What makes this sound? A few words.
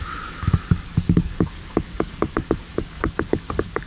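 clicks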